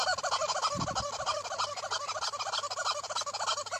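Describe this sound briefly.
Yellow rubber chicken squeak toy squawking over and over as a horse chomps and squeezes it in its mouth: a fast, nearly unbroken run of honking squeaks.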